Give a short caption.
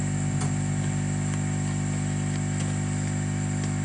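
Steady electrical hum with a faint constant high whine, broken by a few short sharp clicks.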